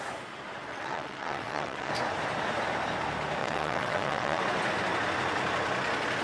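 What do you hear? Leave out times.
Iveco Eurostar 520's V8 diesel running loudly through open side pipes as the truck drives slowly past.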